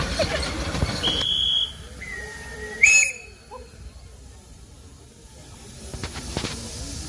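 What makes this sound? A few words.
steam locomotive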